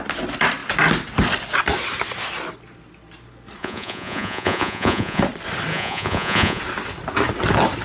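A cardboard shipping box being opened: packing tape slit and torn and the flaps pulled apart, with scraping, crinkling and scattered knocks, and a short lull about three seconds in.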